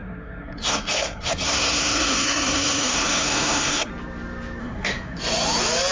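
Cordless drill boring a small hole into the edge of a bamboo shelf board. After a couple of short trigger pulses, it runs steadily for about two and a half seconds and stops abruptly, then spins up again near the end.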